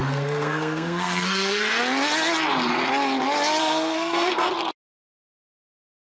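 Car engine accelerating. Its pitch climbs steadily, dips briefly, then holds high, and the sound cuts off suddenly about four and a half seconds in.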